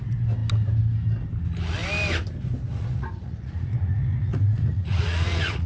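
Cordless drill driving screws to fix a concealed cabinet hinge to a plywood door: two short runs about three seconds apart, the motor whining up in pitch and back down each time.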